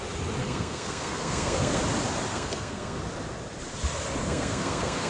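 Sea waves breaking on the shore, swelling and easing, with wind buffeting the microphone. A brief thump about four seconds in.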